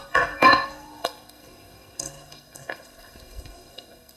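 Two knocks against a stainless-steel mixing bowl, about half a second apart, each leaving the bowl ringing briefly; after that only faint handling sounds.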